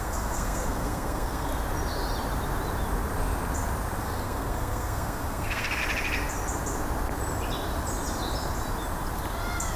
Plymouth, UK - Where the stream goes into a pipe, Kinterbury Creek
7 December 2013, 09:00